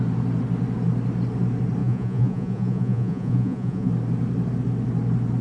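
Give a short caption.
A steady low hum that holds the same level throughout, with no distinct events.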